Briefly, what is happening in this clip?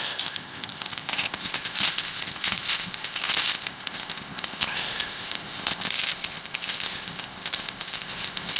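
Twig campfire crackling, with frequent sharp, irregular pops.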